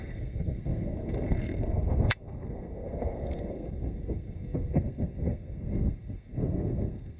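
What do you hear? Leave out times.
Wind buffeting an action-camera microphone in a steady low rumble, with a few sharp clicks.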